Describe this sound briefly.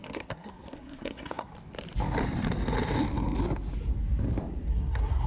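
A plastic bag of cat litter and a can being handled, crinkling and clicking.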